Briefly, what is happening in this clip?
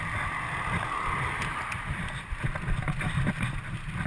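Mountain bike ridden at speed: tyre rolling noise and wind rumble on the microphone.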